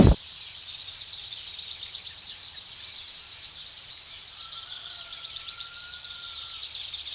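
Gusty wind buffeting the microphone, cut off abruptly about half a second in. Near silence follows, with faint high chirps and one faint long whistle in the middle.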